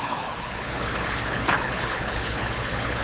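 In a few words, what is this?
ship engine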